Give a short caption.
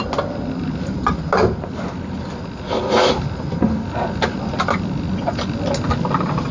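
Spoons and a ladle clinking and scraping against plates and a metal wok during a meal, in scattered sharp clinks.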